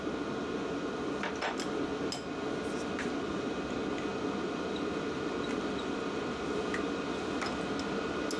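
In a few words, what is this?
hammer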